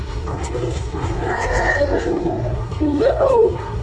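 Goat bleating: one long call that sags slightly in pitch, then a shorter, louder call that swoops up and back down.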